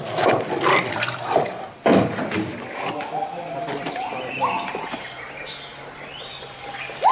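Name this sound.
forest ambience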